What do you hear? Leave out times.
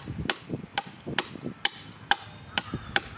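Small hatchet chopping into a coconut palm trunk.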